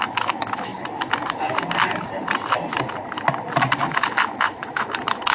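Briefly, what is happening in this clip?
Plastic 3x3 Rubik's cube being turned by hand, layer after layer: a quick, irregular run of plastic clicks and clacks.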